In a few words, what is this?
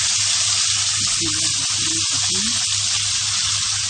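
frying food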